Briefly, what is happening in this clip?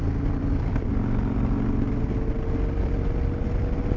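Motorcycle engine running steadily at road speed, heard from the rider's seat.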